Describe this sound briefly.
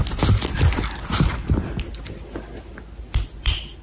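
A small dog's metal collar tag jingling.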